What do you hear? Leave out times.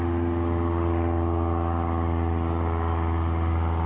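Footsteps crunching through dry leaf litter.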